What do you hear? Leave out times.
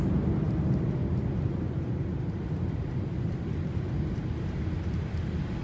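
Airliner cabin noise on the landing rollout: a steady low rumble of the engines and the wheels on the runway.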